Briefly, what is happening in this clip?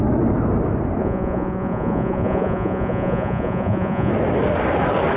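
F-16 fighter jets taking off on full afterburner.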